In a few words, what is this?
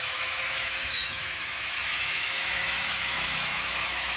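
utility knife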